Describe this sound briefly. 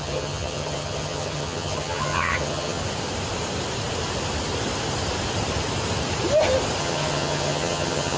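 Steady rush of river water pouring over rocks in a small cascade, growing slightly louder, with a few brief voice-like calls.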